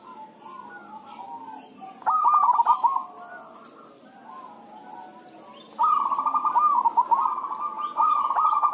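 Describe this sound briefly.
Several zebra doves cooing and answering one another.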